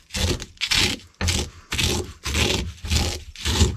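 Pestle grinding dried eggshells in a mortar: repeated scraping, crunching strokes, about two a second.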